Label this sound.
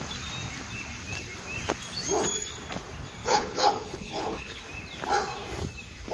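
dog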